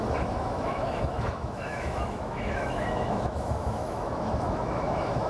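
Rail transit train running along the track: a steady rumble of wheels and running gear, with a few short, high wheel squeals.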